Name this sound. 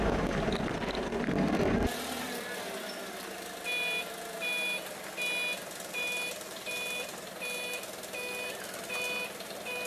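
forklift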